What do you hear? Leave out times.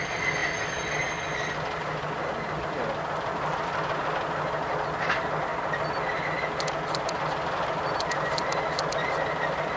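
Czechoslovak 'Hektor' small diesel locomotive hauling a short train of goods wagons past: a steady running sound of engine and wheels, with a thin high wheel squeal on the curve coming and going.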